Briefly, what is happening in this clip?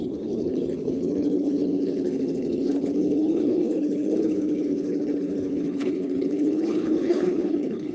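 Simulated engine sound from an engine sound simulator module's speaker on a Redcat Gen8 V2 RC crawler, following the throttle.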